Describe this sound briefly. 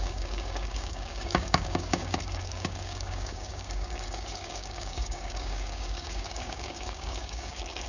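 Pot of rice cooking over a wood fire.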